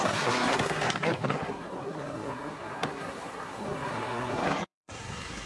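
Wind buffeting the microphone: a loud, steady rushing noise with no clear tone, broken off briefly near the end.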